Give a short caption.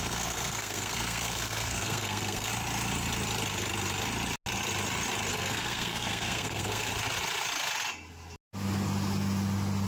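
Borewell drilling rig running loud and steady as it drills into the ground, a continuous rattling machine noise.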